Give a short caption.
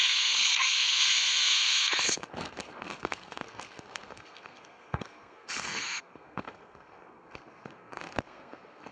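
Onion, garlic and ground pork sizzling in a pan as they are sautéed: a loud, steady hiss.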